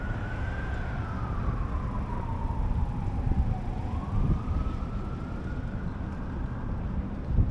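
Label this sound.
siren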